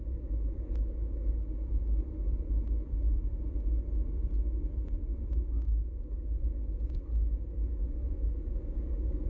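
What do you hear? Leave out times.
Steady wind rumble buffeting an action camera's microphone on a moving bicycle, with scattered small clicks through it.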